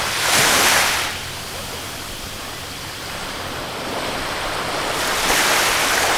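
Small waves washing up a sandy beach, two swells of surf about half a second in and again near the end, over a steady low rumble.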